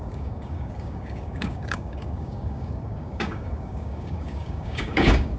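A cat eating from a metal bowl: scattered small clicks and crunches, and one louder knock about five seconds in, over a steady low rumble.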